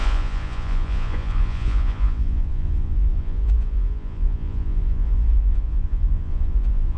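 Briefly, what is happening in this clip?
Toyota 4Runner driving slowly over a rough, rutted dirt trail: a steady low drone of engine and tyres.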